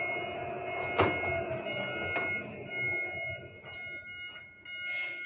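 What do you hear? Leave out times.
Overhead crane heard from inside its cab.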